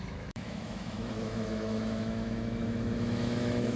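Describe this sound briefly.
Motorcycles and a van passing through a hairpin bend, their engines running.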